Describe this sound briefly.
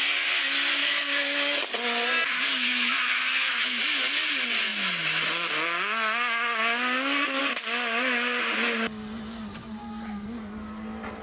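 Super 1600 rally cars' four-cylinder engines revving hard on a stage, the pitch repeatedly climbing and dropping through gearshifts and lifts for corners.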